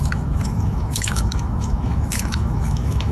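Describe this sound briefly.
Wet lip smacks and kissing sounds close to the microphone: a string of sharp, irregular mouth clicks.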